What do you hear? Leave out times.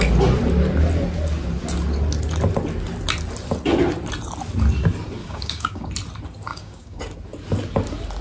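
Close-miked chewing and wet mouth smacks of a person eating soft khichuri and egg curry by hand, with short sharp clicks scattered through.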